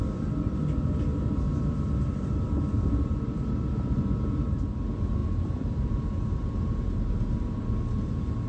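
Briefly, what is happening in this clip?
KTX-Cheongryong high-speed train heard from inside the car as it runs slowly into a station.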